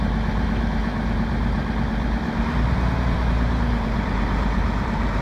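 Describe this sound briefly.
International 5488 tractor's six-cylinder diesel engine running as the tractor drives around.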